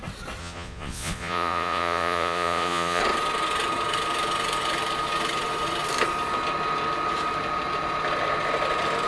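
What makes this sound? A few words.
drill press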